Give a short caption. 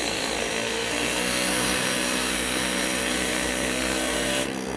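Pneumatic hand-engraving graver buzzing as it cuts into soft pewter, set to low air pressure and a short stroke.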